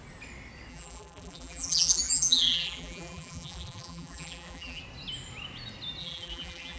Lasne, Belgique - In the woods
Recording of the birds into the urban woods of Belgium. The reality is that there's no real forest in Belgium, it's only trees, grass, leaves : in a nutshell, these objects scattered in an extremely urbanized landfield. Because of this pressure, pollution is considerable : the cars, the trains, but also and especially the intolerable airplanes. It's interesting to record the Belgian forest, as a sonic testimony of aggression on the natural environment. This explains why this sound is called "the woods" rather than "the forest".
Birds are the European Robin, the Great Spotted Woodpecker, and the regular chip-chip-chip-chip are very young Great Spotted Woodpecker. At the back, European Green Woodpecker. Also the sometimes "teetooteedoodzzii" are Short-toed Treecreeper.
Lasne, Belgium, 21 May 2017, 17:00